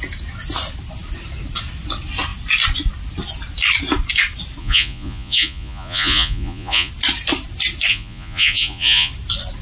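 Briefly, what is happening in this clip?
Close-up sounds of eating with the fingers: wet smacking and chewing, with fingers squishing rice mixed into chicken curry gravy, in many short, irregular clicks.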